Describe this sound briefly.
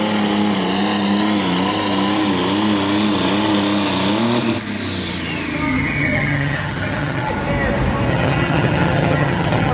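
Turbocharged diesel engines of light limited super stock pulling tractors running hard at high, steady revs.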